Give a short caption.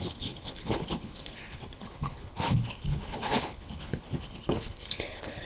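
Knife cutting through raw lamb leg meat around the bone.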